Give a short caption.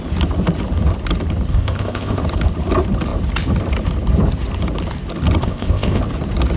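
Kayak being paddled on calm water, with scattered light clicks and knocks, under a low rumble of wind on the microphone.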